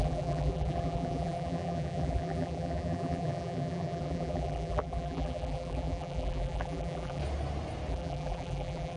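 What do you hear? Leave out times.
Inside a NABI 42 BRT transit bus under way: the engine drones steadily over road rumble.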